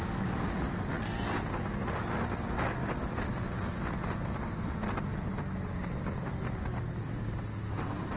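Dirt bike engines running steadily on the street, with wind noise on the microphone.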